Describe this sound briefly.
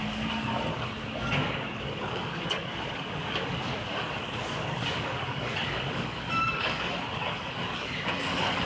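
Tata Prima LX 3530.K tipper truck running as it drives over quarry gravel, its diesel engine noise mixed with frequent knocks and clanks from the steel body and chassis rattling.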